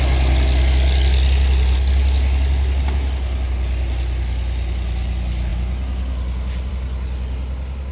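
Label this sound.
tractor engine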